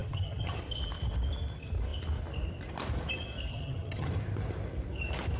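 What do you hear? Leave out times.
Badminton in a sports hall.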